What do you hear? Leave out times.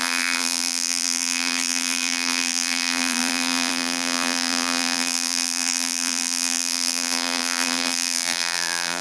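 Handheld electric air blower running steadily with a motor whine, blowing dust off a laptop keyboard.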